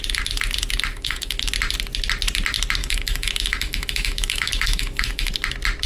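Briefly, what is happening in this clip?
Fast, continuous typing on a Salvation custom mechanical keyboard: lubed and filmed RAED switches on an FR4 plate, greased JWK stabilizers, and GMK Crimson Cadet keycaps, giving a dense stream of key clacks.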